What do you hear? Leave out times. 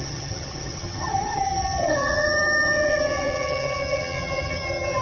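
Cat yowling.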